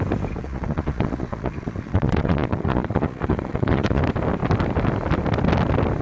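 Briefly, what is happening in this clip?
Wind buffeting the microphone from inside a moving car, in uneven gusts over steady road noise.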